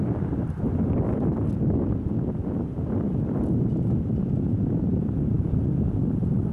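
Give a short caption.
Wind buffeting the camera microphone.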